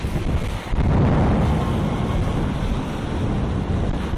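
Thunderstorm noise: a loud low rumble that swells about a second in and holds, with wind buffeting the microphone.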